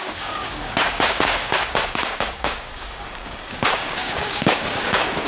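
Campfire of sticks and green bamboo crackling, with a steady hiss and many sharp, irregular pops. It cuts off suddenly near the end, leaving a low pulsing drone.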